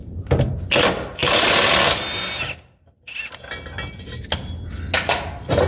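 Cordless power wrench running in one short burst of under a second, backing out a bolt from an underbody bracket. It is followed by a few light metallic clicks and knocks as the loosened bracket is handled.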